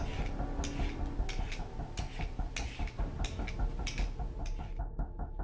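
Vegetable peeler scraping down a carrot in repeated strokes, each stroke a short rasp. About four and a half seconds in, a fast, even ticking of about six strokes a second takes over.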